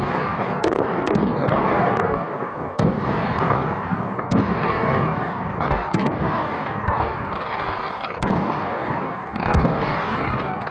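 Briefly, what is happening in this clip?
Aerial fireworks display.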